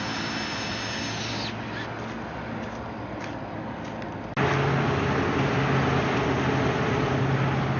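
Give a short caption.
An engine running steadily with a low hum.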